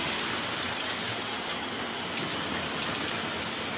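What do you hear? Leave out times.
Card slitting and collating machine running with a steady mechanical clatter of rollers and feed.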